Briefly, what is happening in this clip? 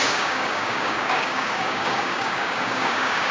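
Taiwan Railways Chu-Kuang Express passenger coaches rolling slowly past on the track, a steady rumble of wheels on rail.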